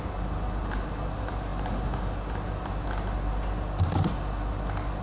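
Light, scattered computer keyboard keystrokes and mouse clicks over a steady low hum, with one louder knock about four seconds in.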